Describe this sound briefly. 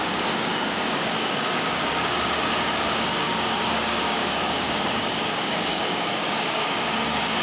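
Screw press of an animal-rendering plant running as a steady low hum with a few light clicks.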